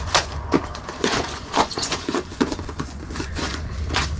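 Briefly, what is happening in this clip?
A paperboard product box being handled and opened by hand: irregular rustling, scraping and sharp clicks of the packaging, over a low steady hum.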